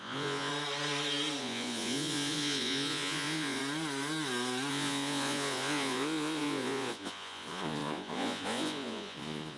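Hard enduro dirt bike engine revving loudly, its pitch rising and falling in quick throttle bursts for about seven seconds. It follows with a few wider rev sweeps and then drops away near the end.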